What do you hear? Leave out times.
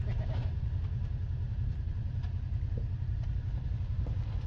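Kawasaki side-by-side's engine running at low throttle as it crawls slowly up a rock ledge, a steady low rumble.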